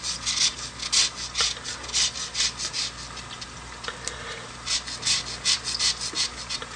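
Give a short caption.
Lemon rubbed down a metal rasp grater, zesting it.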